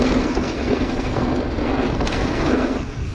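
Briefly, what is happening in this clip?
Wind rushing over the microphone and tyre roar from a downhill mountain bike riding fast down a dirt track, a steady loud noise with brief dips.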